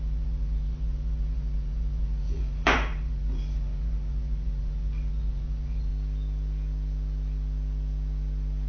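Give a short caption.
A steady electrical hum with a stack of buzzing overtones, unchanging in level.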